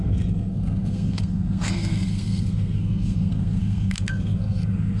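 Baitcasting reel being cranked at a steady pace to retrieve a square-bill crankbait, a continuous low whir with a few sharp clicks.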